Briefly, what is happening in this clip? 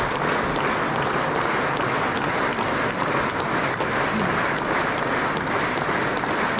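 An audience of students applauding: dense, steady clapping that goes on unbroken.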